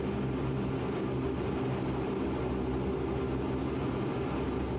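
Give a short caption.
Cabin drone of a De Havilland Canada Dash 8 Q400's twin Pratt & Whitney PW150A turboprops and propellers while the aircraft taxis: a steady hum of several low tones over a rushing noise.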